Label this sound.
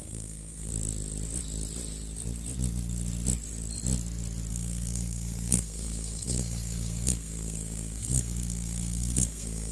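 hummingbird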